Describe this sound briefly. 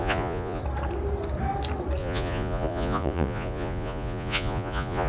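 Close-up mouth sounds of a person eating rice and curry by hand.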